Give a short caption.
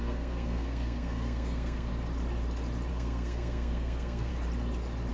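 Steady hum of aquarium pumps and filters, with water running and trickling.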